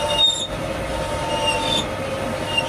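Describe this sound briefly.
Large metal lathe turning a long steel trailer axle tube, with a steady high metallic squeal and ringing over the machine's running noise.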